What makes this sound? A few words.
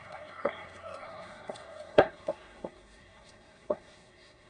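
rooster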